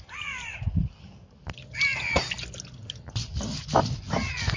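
Crows cawing several times, with water splashing and dripping as a flat stone grinding slab is rinsed by hand.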